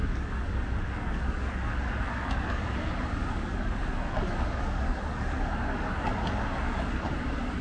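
Steady outdoor street ambience with a constant low rumble.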